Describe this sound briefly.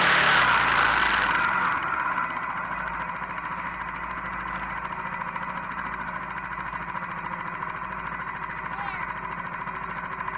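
Honda Foreman 450 ES quad's single-cylinder four-stroke engine running while it tows sleds over snow, heard close up from a camera on the quad's back.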